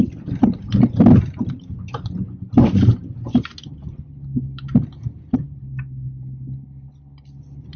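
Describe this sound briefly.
Hyundai i10 hatchback's small petrol engine labouring steadily under load as it climbs a steep loose-rock track, heard from inside the cabin. Frequent sharp knocks and clatters come from stones and the car jolting over rocks.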